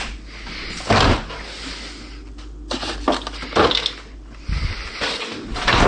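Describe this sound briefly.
Stainless steel mixing bowls clattering and clinking as they are lifted out of a cupboard and set down on a wooden chopping board, among knocks and thunks of kitchen handling and a cupboard door.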